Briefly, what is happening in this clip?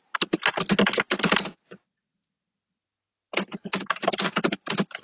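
Typing on a computer keyboard close to the microphone: two spells of rapid key clatter.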